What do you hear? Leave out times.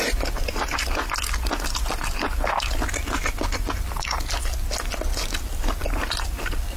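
Close-miked eating of sausages and noodles.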